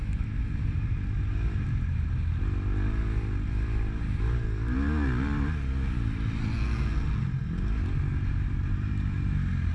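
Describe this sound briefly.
Motocross bike's engine, heard from on board while racing a dirt track, revving up and dropping back again and again as the rider accelerates and backs off.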